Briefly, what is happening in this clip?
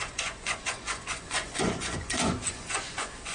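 Disc brake rotor being turned by hand on its hub, scraping against the brake backing plate in a run of rubbing clicks.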